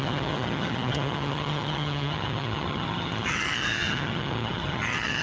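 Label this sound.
crow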